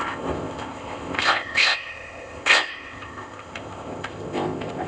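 Vintage electric tram running along the track, a steady rumble from its wheels. About one and a half seconds in, three sharp metallic clanks ring briefly and fade, two close together and one about a second later.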